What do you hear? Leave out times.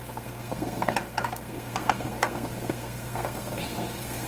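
A tortilla sizzling in hot coconut oil in a skillet, with scattered clicks and scrapes of tongs against the pan as it is lifted and turned.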